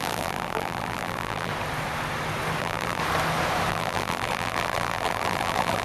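Road traffic going by: a steady rush of tyre and engine noise that swells gradually and peaks near the end, over a faint low engine hum.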